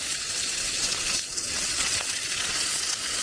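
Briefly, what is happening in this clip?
Food sizzling in a hot cast-iron pan: a steady frying hiss with scattered small pops.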